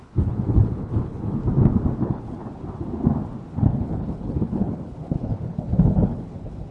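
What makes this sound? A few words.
rumble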